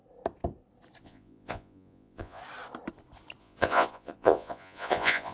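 A shrink-wrapped Topps Gold Label card box and cards being handled on a tabletop. There are scattered taps and clicks at first, then from a little past halfway denser, louder crinkling and crackling of the cellophane wrap as it is worked at.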